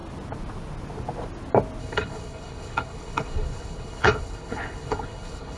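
Scattered clicks and knocks of a screwdriver and plastic and metal chainsaw parts being handled while a two-stroke chainsaw is taken apart, with two sharper clicks about one and a half and four seconds in.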